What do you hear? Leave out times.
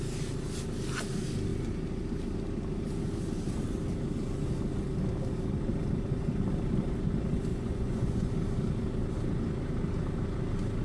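Vehicle engine idling steadily, heard from inside the cabin.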